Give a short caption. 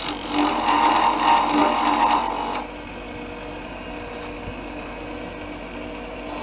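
Wood lathe running while a skew chisel takes peeling cuts on the spinning wooden blank.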